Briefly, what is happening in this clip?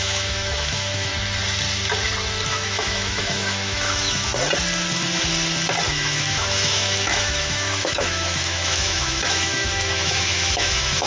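Chopped okra and onion frying in oil in a metal karahi, with a steady sizzle throughout. A spatula scrapes and clacks against the pan as it stirs.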